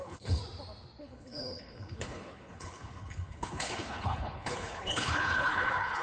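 Badminton rackets striking a shuttlecock in a doubles rally: sharp clicks several times, with feet thudding on the sports-hall floor and shoe soles squeaking, echoing in a large hall.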